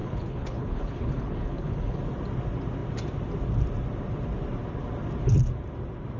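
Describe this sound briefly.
Steady road and engine noise inside a car cruising on a highway, mostly a low rumble.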